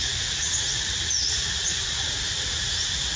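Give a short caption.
Cicadas droning steadily in forest, a constant high buzz.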